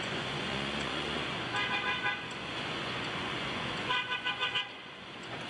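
Street traffic noise from a moving motorbike, with a horn honking in short toots: a few about two seconds in, then a rapid string of about five beeps just after four seconds.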